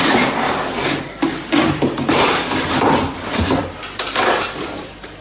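Cardboard box flaps and plastic packaging rustling and crinkling as a box is opened and a wrapped item is lifted out, with a few sharp knocks around the second and third seconds. It quietens near the end.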